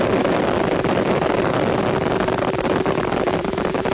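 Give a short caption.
Burya cruise missile's rocket boosters firing at launch.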